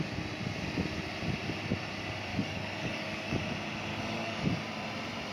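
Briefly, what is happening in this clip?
Hino truck's diesel engine pulling an LP gas tanker semi-trailer slowly round a hairpin bend: a steady, deep engine drone with a low hum.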